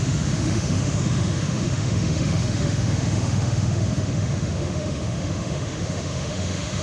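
A steady low engine-like hum with continuous hiss over it, easing slightly a little past the middle.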